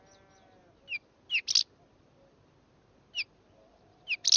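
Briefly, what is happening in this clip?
Northern wheatear singing.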